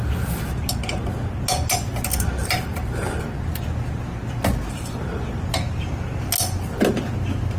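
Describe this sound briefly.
Scattered light metallic clicks and taps from a wrench being handled at a rear drum brake's bleeder valve, over a steady low hum.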